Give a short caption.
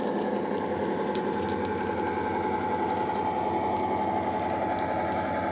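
Sound decoder in a model Class 59 diesel locomotive playing the engine running, through the model's small onboard speaker. A steady high whine sits above the engine note, with a few faint clicks.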